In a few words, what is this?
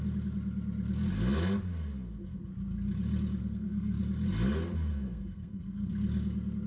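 car engine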